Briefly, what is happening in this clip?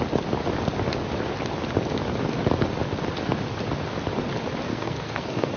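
Light rain falling, faint, with many scattered drops ticking.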